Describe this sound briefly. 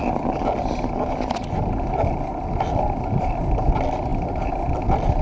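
Riding noise on a bike-mounted camera: wind rushing over the microphone and road-bike tyres on tarmac.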